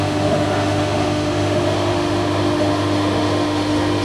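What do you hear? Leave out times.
Aquarium pump running with a steady electric hum and a few fixed tones over it, under a constant hiss of bubbling water from the air stone.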